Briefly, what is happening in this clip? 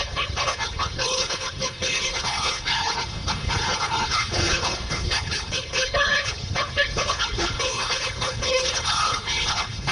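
A tour bus's basuri telolet multi-tone air horn plays a fast tune of stepped notes without a break, over the low rumble of the bus.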